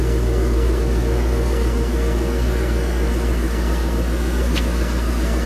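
Parked Ford Mustang GT/CS's engine idling, a steady low rumble.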